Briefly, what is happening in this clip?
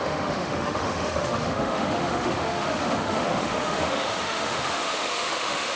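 A row of ground firework fountains (gerbs) lit together.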